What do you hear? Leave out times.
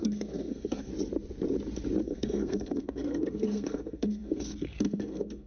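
Chopped bird meat sizzling and popping in its own juices in an aluminium cooking pot, a dense crackle that starts suddenly and keeps up.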